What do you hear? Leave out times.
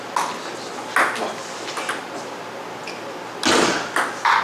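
Table tennis ball clicking off paddles and the table in short rallies, with irregular sharp ticks and pauses between points.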